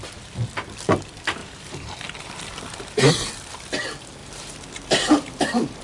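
A person coughing and clearing the throat in several short bursts, the loudest about three seconds in and another cluster near the end.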